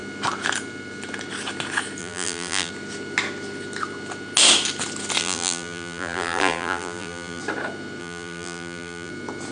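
Yellow plastic Kinder Surprise capsule and its small parts handled: one sharp plastic snap about halfway, amid scattered light clicks and the crinkle of a folded paper leaflet.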